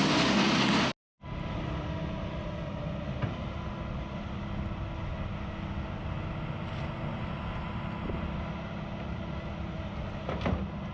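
A loud rushing noise cuts off about a second in. After it, a Hyundai excavator's diesel engine runs steadily, with a few sharp knocks near the end.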